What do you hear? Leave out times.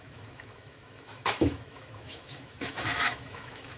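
A metal slotted spoon stirring thick, wet mutton curry in an earthen clay pot: squelching of the gravy with irregular scrapes and knocks of the spoon against the pot, over a steady low hum.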